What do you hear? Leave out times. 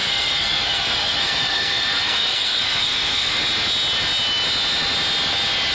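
Loud, steady cabin noise of a CH-47 Chinook helicopter in flight: twin turboshaft engines, transmissions and tandem rotors, with a constant high whine, heard from inside with the rear ramp open.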